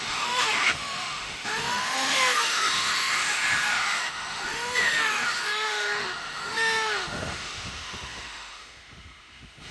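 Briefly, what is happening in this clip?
Electric hoof-trimming machine cutting into a mule's thick, overgrown hoof horn.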